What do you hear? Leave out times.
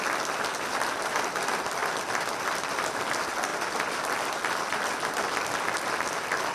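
Large audience applauding, a dense, steady clapping that holds at full strength.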